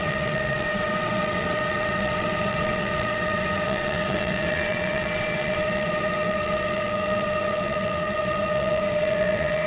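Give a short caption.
CNC router spindle running at speed, a steady high whine, with the noise of its spiral bit cutting through wood.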